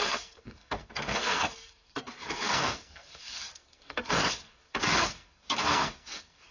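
Granular fertilizer poured into a plastic spreader hopper, heard as a run of about seven short hissing bursts of falling granules with brief pauses between them.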